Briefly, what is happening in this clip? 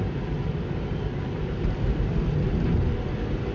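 A car's steady road and engine rumble heard from inside the cabin as it drives along wet asphalt.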